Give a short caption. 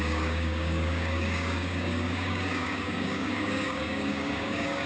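A microlight trike's engine runs steadily.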